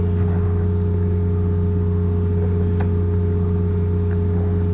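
Steady low hum in the recording background, with a couple of faint ticks about three and four seconds in.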